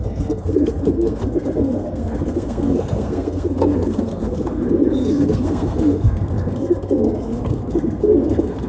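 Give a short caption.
A flock of racing pigeons cooing continuously, many low coos overlapping, with faint scattered clicks.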